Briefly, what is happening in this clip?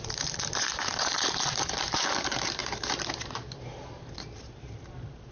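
Foil wrapper of a Panini Select trading-card pack crinkling as it is torn open and peeled back from the cards.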